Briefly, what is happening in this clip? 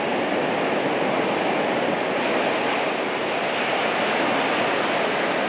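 Jet engines of a C-17 Globemaster running on the ground as it moves along the runway.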